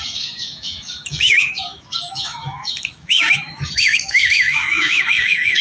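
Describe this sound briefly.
Birds chirping and singing, with sharp high chirps and a quick warbling trill.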